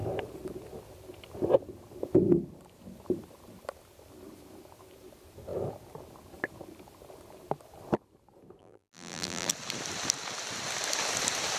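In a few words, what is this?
rain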